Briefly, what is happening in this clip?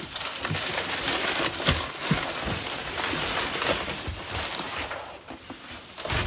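Black plastic bag wrapping being cut with a knife and torn and pulled off a cardboard box, crinkling and rustling, with a few soft knocks of the box against the table.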